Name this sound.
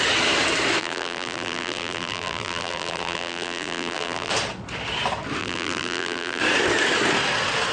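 RC car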